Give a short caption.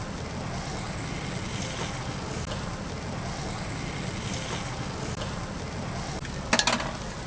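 Chrysanthemum cakes sizzling in a hot mold plate, with sharp clicks and taps of a pick against the mold as the cakes are worked loose.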